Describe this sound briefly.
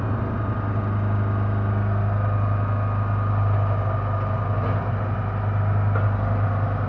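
Towable backhoe's engine running steadily while the hydraulic boom and bucket dig, its low drone rising and falling a little with the load.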